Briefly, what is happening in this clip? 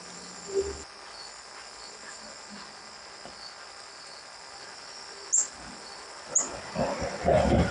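Steady chorus of crickets trilling high and continuously, with three short, sharp high chip notes.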